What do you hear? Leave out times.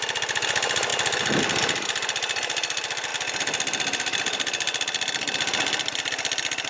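International Harvester Cub Cadet 123 garden tractor's single-cylinder engine idling with a rapid, steady putter, heard through a camcorder's built-in microphone.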